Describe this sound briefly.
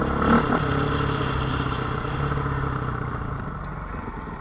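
Off-road motorcycle engine running steadily while riding a dirt trail.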